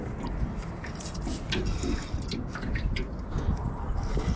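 Wind rumbling on the microphone, with light water lapping and small ticks against the hull of a drifting small boat, and a low thump about four seconds in.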